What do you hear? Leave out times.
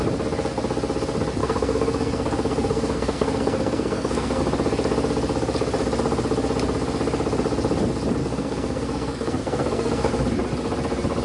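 Moored fishing boat's engine idling with a steady drone, with a few sharp knocks of plastic fish crates being handled.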